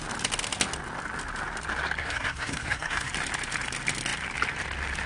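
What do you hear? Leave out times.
Dense crunchy crackling as lavender crystals packed inside a red slime are squeezed, ground and pulled apart by hand.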